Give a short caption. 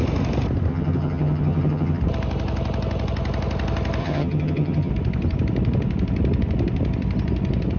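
A motor boat's engine running steadily under way, a loud, even thumping drone.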